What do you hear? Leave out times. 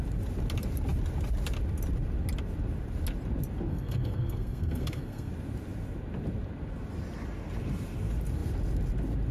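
Road noise heard from inside a sedan's cabin as it drives over a rutted, packed-snow and ice road: a steady low rumble of tyres and suspension, with scattered sharp knocks and rattles as the car jolts over the ruts.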